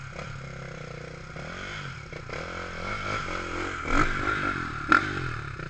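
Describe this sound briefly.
Dual-sport motorcycle engines revving as riders work through a muddy trail.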